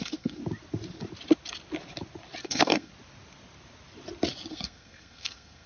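Soft, irregular crackling and rustling of leaves and twigs, a scatter of small crunches and clicks with the loudest about three seconds in.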